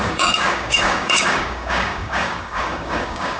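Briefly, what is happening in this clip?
A metal serving spoon clinking and scraping against ceramic bowl and plate as food is spooned out: scattered light clinks.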